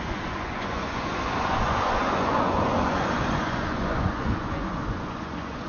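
Road traffic noise, swelling as a vehicle passes about one and a half to two and a half seconds in and then easing, over a low uneven rumble.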